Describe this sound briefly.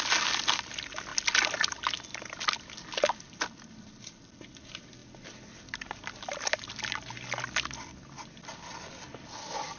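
Hands crumbling lumps of dry cement into a basin of water and kneading them into a wet paste: irregular sloshing, splashing and squelching, with sharp gritty crackles from the crumbling cement.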